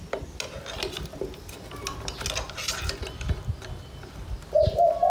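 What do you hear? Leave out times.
Light metallic clinks, taps and scrapes as a new front fork shock absorber leg is worked onto the brake drum hub and axle of a Honda Super Dream motorcycle.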